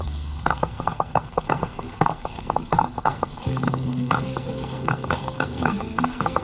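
Plastic perforated spoon tapping and scraping against a ceramic plate and a mound of cooked rice, a run of quick, irregular clicks as the rice is patted into shape.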